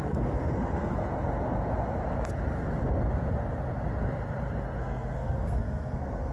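Steady low outdoor rumble with a hiss, with a few faint clicks.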